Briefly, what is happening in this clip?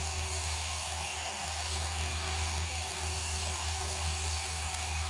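Rupes mini polisher running steadily with a small foam pad, buffing a plastic rear light lens with compound: a steady high motor whine over a low hum.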